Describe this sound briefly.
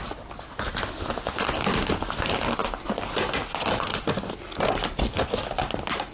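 A glossy carrier bag rustling and crinkling as a clear plastic box inside a tote bag is pushed into it, with many small clicks and knocks of plastic.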